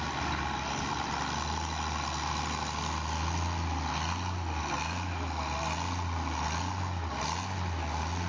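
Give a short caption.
Antique tractor engines idling steadily.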